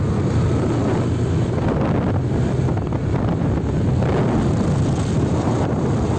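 Heavy wind noise on the microphone from riding a motorcycle, with the bike's engine and road noise running steadily underneath.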